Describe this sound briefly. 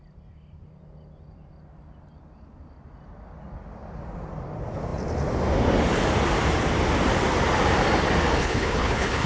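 An ÖBB Railjet express passing at speed, its wheels rumbling on the rails.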